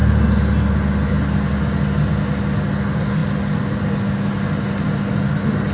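A steady low machine hum, with faint crackles of battered chicken pieces deep-frying in oil that stand out a little about three seconds in and near the end.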